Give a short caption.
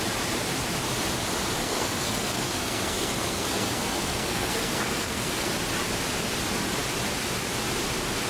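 Trümmelbach Falls, a waterfall pouring through a narrow rock gorge: a loud, steady rush of water with no let-up.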